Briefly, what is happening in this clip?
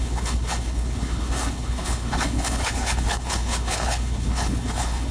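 A paintbrush scratching over textured canvas in short, quiet strokes.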